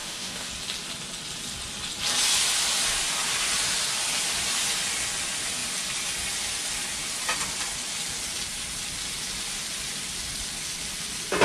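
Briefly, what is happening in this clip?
Food sizzling in oil on a Blackstone steel flat-top griddle.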